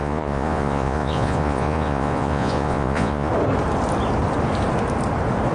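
Steady background hiss, broken by a few short knocks and clicks, the sharpest about three seconds in.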